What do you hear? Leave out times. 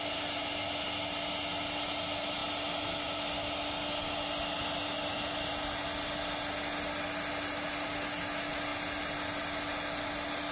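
CNC router spindle running steadily, its fine engraving bit carving relief into a wooden panel: a steady whine over the hiss of cutting wood.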